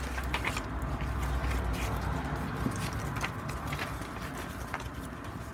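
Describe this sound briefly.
Paper pages and card inserts of a ring-bound junk journal being turned and handled: soft rustling with a few faint light taps, fairly quiet.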